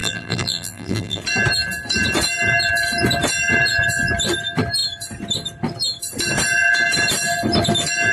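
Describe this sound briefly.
Small hand-rung bronze chapel bell swung by a chain.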